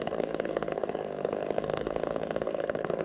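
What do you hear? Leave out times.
McCulloch Pro Mac 570 two-stroke chainsaw running.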